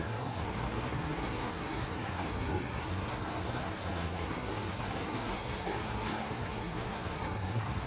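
Steady rushing noise with a low rumble picked up by an action camera's built-in microphone, much like wind buffeting the mic, with no distinct events.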